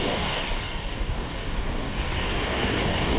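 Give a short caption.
Small sea waves breaking and washing up a sandy shore in a steady rush, with wind buffeting the microphone.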